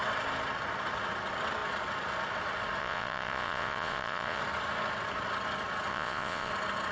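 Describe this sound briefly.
Vertical milling machine running steadily.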